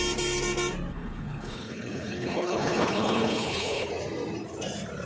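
A vehicle horn sounds for about a second. Then road-traffic noise swells as a vehicle passes and fades again.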